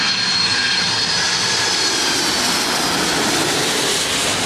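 Boeing 747's four jet engines on final approach, a steady loud rush with a high whine that slides lower as the airliner comes in low and passes almost overhead.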